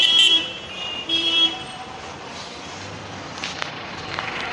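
Vehicle horn honking in two short blasts in the first two seconds, over steady street traffic noise.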